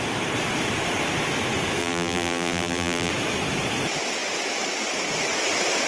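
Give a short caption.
Steady rush of water from a rain-swollen waterfall and rocky cascades.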